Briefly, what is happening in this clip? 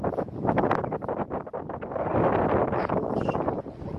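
Wind buffeting a phone's microphone: a low rushing noise that swells and eases in gusts.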